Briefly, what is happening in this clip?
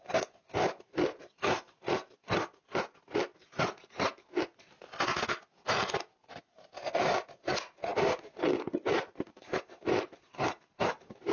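Close-up chewing of matcha-powdered shaved-ice chunks.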